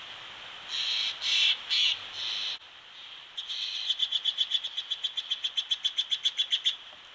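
Steller's jay giving four harsh, scratchy calls, then a rapid rattle of about seven or eight clicks a second that grows louder and stops suddenly; the rattle is a female Steller's jay's call.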